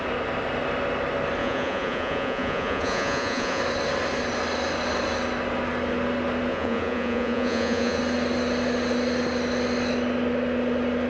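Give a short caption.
Hob sharpening machine running, its dish grinding wheel sharpening the flutes of a gear hob.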